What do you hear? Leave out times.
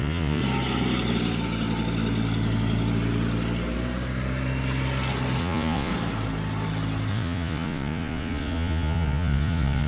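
Stump grinder's engine running hard and steady as its cutter wheel grinds a stump.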